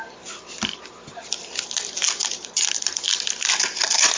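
Foil trading-card pack being torn open and crinkled by hand: a run of sharp, papery crackles, thickest in the second half.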